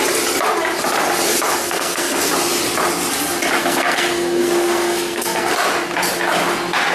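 Plastic push-along walker toy clattering and rattling as it is pushed across a tiled floor, with irregular clicks and clacks from its wheels and moving parts.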